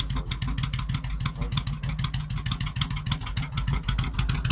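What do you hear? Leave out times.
Suzuki Intruder 1500 LC's V-twin engine idling with a steady, rapid exhaust beat through chrome pipes.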